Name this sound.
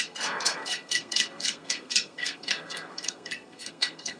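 spoke nipple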